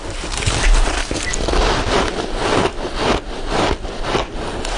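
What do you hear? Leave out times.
Close-up crunching of a mouthful of packed shaved ice being chewed.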